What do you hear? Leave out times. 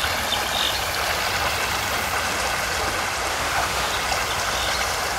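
Shallow stream running over a stony bed: a steady rush of water.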